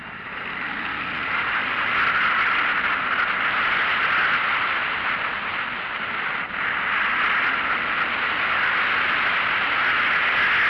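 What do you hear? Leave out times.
Road and wind noise heard from inside a moving vehicle.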